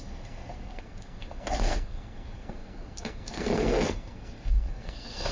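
A blade slicing the packing tape on a cardboard shipping case, with the cardboard being handled: a few short scraping, tearing strokes, the longest about three and a half seconds in, and a couple of sharp clicks.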